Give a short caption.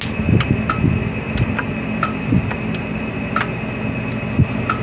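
Gallagher S200 solar fence charger firing its high-voltage pulses across a screwdriver bridging its output terminals.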